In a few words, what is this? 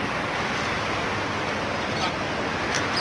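background noise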